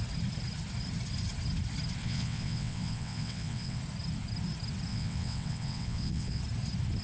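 Insects chirping in a steady, evenly pulsing high rhythm over a loud, irregular low rumble.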